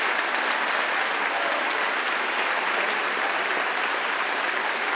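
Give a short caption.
Audience applauding.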